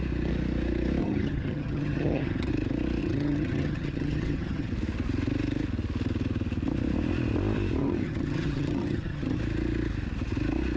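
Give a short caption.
Yamaha Banshee 350 ATV's two-stroke twin engine running continuously under load on a trail, its note rising and falling as the throttle is opened and eased off.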